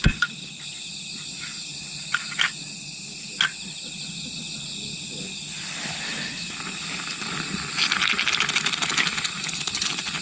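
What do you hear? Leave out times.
Insects trilling steadily, broken by a few sharp clicks.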